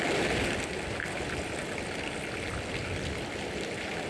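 Steady rushing noise of flowing floodwater in a swollen river. It starts abruptly, is loudest in the first second, and has a brief sharp tick about a second in.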